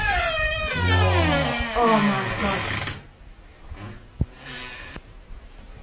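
A high, whining animal cry that slides down in pitch and breaks into several wavering calls over about three seconds. A single sharp click sounds about four and a half seconds in.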